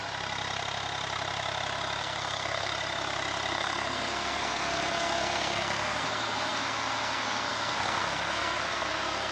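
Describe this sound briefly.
Diesel engine of an Eicher 368 tractor running as it works through a wet, muddy field.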